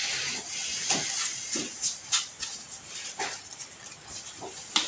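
Yu-Gi-Oh trading cards being shuffled by hand: a soft hiss of cards sliding, then scattered light clicks and snaps of the cards.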